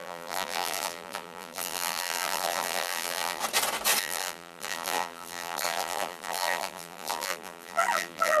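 Cardboard chair panels being folded and pushed into place: stiff cardboard scraping and rustling against cardboard, with frequent sharp knocks and clicks as the pieces are pressed in.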